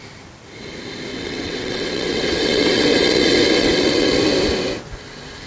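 Cobra hissing: one long breathy exhalation that swells over about four seconds and cuts off suddenly about four and a half seconds in.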